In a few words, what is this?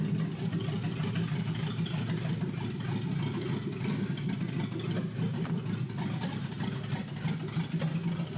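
car engine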